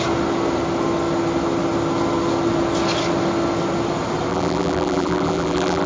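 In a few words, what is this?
concrete pump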